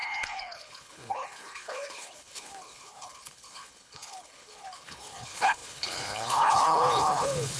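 A cow mooing once, long and loud, near the end, over a string of short, repeated higher animal calls.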